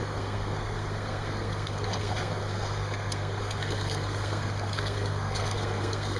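Small stream's water flowing steadily, with a steady low hum underneath.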